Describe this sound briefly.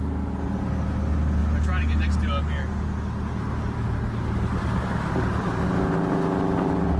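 A 2005 Dodge Ram 2500's 5.9-litre Cummins inline-six diesel heard from inside the cab.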